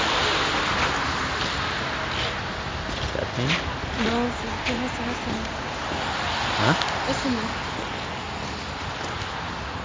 In front of CTM lounge, Aporee workshop
radio aporee sound tracks workshop GPS positioning walk part 1